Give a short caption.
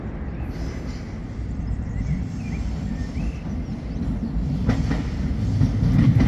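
ZSSK class 660 electric multiple unit passing by, its wheels clacking over rail joints and points in a string of sharp clicks.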